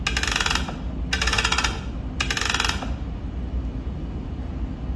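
A rattle shaken in three short bursts, each about half a second long and about a second apart.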